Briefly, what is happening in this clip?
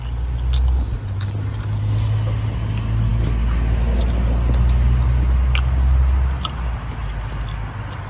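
A person chewing a bite of soft flour-tortilla beef taco, with a low muffled sound of the chewing and a few scattered wet mouth clicks.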